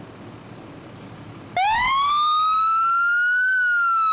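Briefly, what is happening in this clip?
Low, steady rumble of slow-moving fire trucks' engines, slowly getting louder.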